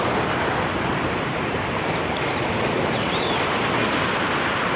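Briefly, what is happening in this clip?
Low surf breaking on a sandy beach, with foam washing up the sand.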